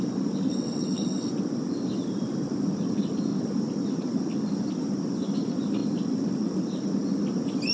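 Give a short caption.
Bald eagle calling.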